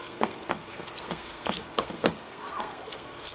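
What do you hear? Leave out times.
Footsteps on a hollow corrugated plastic drainage pipe: irregular light knocks as a child walks along its top, over a faint steady hum.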